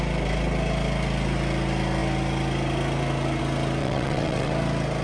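1988 John Deere RX75 riding mower's 9-horsepower Kawasaki engine running steadily as the mower is driven along.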